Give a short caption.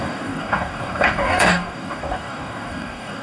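A few separate light knocks and clicks as a workpiece is handled and set down on a steel bench vise.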